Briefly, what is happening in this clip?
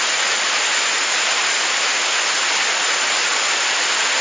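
Staged-combustion liquid rocket engine firing at steady state on a test stand: its exhaust makes a steady, hissing rush of noise, heaviest in the high range.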